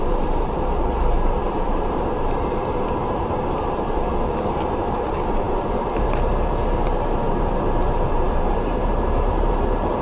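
Steady ride noise of a double-decker bus in motion heard from its top deck: a low engine and road rumble with a few faint clicks and rattles.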